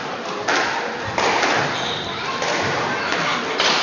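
A few sharp, irregularly spaced knocks of a squash ball, over the steady hum of the court.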